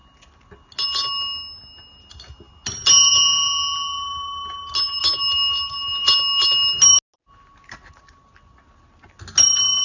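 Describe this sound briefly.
Chrome tabletop service bell struck again and again.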